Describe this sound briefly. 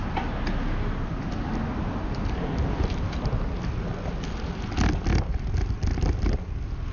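Wind buffeting the microphone and road rumble while riding a bicycle along a street.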